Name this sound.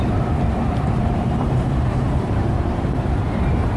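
ambient rumble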